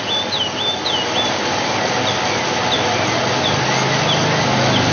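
Desk-fan motor running on its top speed with a steady low hum that grows louder about two-thirds of the way through; the fan is working normally again after its blown thermal fuse was replaced. Small birds chirp in the background, most often in the first second.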